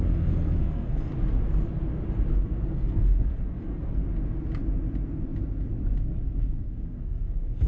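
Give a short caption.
Car's engine and road rumble heard from inside the cabin as it drives city streets.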